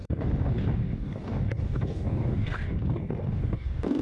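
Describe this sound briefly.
Wind buffeting the microphone over a steady low rumble of wind and sea water against the boat's hull.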